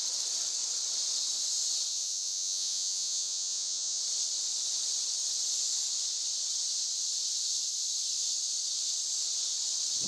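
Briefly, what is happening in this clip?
Dense chorus of periodical cicadas singing, a loud steady high-pitched whine.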